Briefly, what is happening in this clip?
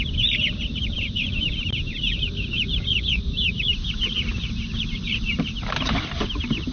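A flock of young Cornish cross broiler chicks peeping all together, a dense, continuous chorus of high cheeps.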